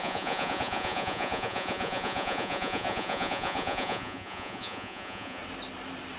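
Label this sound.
pile driver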